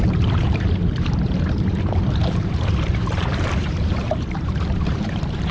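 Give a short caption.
Water gurgling and splashing against the plastic hull of a Hobie Outback kayak under way, over a steady low rumble.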